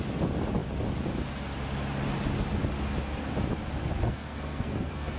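Semi-truck's diesel engine running as the tractor-trailer ploughs through deep floodwater, with water surging and splashing around its wheels. Steady rushing of floodwater throughout.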